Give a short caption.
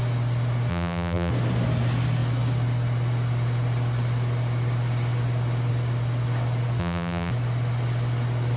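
Metal clanks and knocks as a replacement Toyota 2GR-FE V6 engine is shifted on a pickup's liftgate platform, over a steady low hum.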